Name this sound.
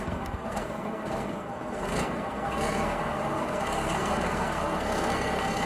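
bus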